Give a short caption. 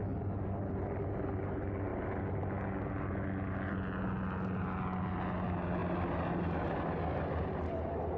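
Jet aircraft engines running on an airfield.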